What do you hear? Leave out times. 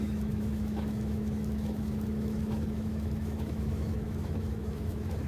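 Steady road and engine noise of a vehicle cruising at highway speed on a wet road, heard from inside the cabin.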